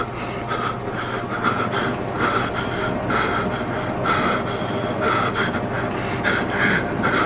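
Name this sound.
breathing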